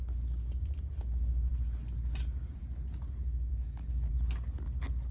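Snap fasteners on the fabric of a fast-fold projection screen being popped onto the buttons of its aluminium frame one by one: several scattered sharp clicks over a steady low rumble.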